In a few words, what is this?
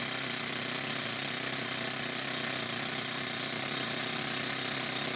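rock drill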